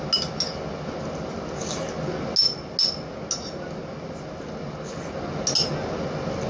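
Cutlery clinking and tapping against a ceramic rice bowl while the last of the rice is eaten: a string of short, bright clinks, loudest a little after two and a half seconds in and again at three seconds.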